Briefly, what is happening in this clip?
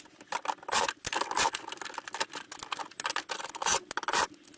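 Metal and plastic parts of a VHS player clicking, scraping and clattering as it is taken apart by hand, in quick irregular clicks with short pauses.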